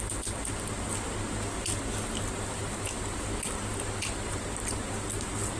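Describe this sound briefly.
Close-miked eating sounds of rice and fish curry eaten by hand: sharp, wet clicks and smacks of chewing and fingers working the food.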